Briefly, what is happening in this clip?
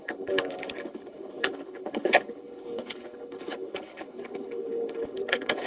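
Small clicks and taps of an Oppo F5 smartphone's plastic and metal parts being handled and pressed together during reassembly.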